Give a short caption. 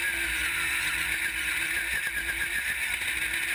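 Off-road race buggy's engine running steadily under load at racing speed, heard up close from a camera mounted on the car beside the engine, with a low rumble beneath.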